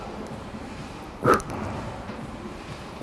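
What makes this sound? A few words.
grunt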